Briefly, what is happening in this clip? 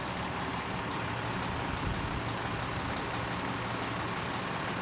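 Caterpillar C13 ACERT inline-six diesel of a 2009 NABI 416.15 (40-SFW) transit bus, heard from the rear seats inside the bus.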